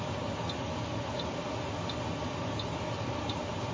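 Steady low rumble of a car heard from inside the cabin, with faint regular ticking about every 0.7 seconds.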